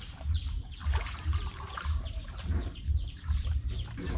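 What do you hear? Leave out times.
Muddy water splashing and sloshing in irregular bursts as a man wades and scoops through a flooded, weedy field with a woven bamboo basket, over a steady low rumble, with a few bird chirps.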